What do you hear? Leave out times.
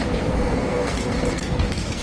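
Wire shopping cart rattling steadily as it is pushed along, its wheels rolling and its metal basket clattering.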